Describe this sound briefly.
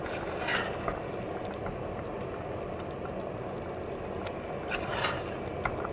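Pot of noodle soup boiling steadily on the stove.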